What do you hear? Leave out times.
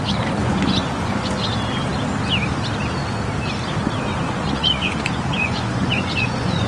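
Horse trotting on a sand arena footing, with birds chirping throughout.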